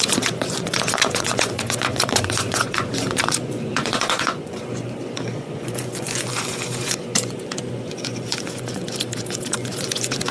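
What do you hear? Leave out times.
Thick white glue being stirred with a plastic spatula in a plastic bowl.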